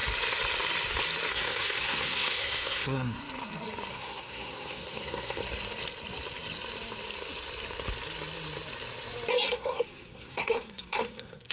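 Raw mutton pieces sizzling in hot oil in an aluminium pot, a steady hiss that drops suddenly to a quieter level about two and a half seconds in. From about nine and a half seconds in, a metal ladle clicks and scrapes against the pot several times as the meat is stirred.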